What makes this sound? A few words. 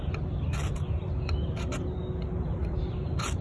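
ferro rod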